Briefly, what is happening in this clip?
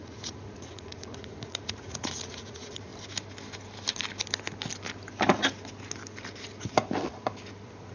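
Foil-backed gum wrapper crinkling and crackling as fingers fold and crease it, in irregular bursts with pauses between them.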